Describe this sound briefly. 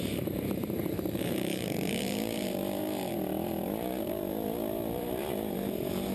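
Motocross bike's engine running hard through a race lap, its pitch rising and falling again and again as the rider accelerates, shifts and backs off.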